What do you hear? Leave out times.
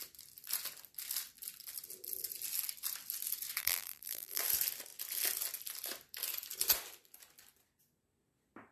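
Clear plastic lollipop wrapper crinkling and rustling as it is worked off a hard-candy lollipop by hand.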